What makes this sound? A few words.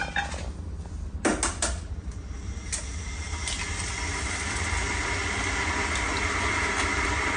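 kitchen appliance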